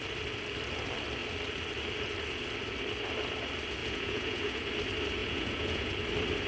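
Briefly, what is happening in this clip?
Soyuz-FG rocket's engines during ascent.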